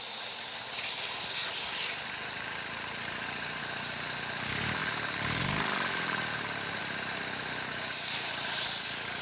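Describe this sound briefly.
A LEGO vacuum engine, driven by a vacuum cleaner's suction, run at full throttle.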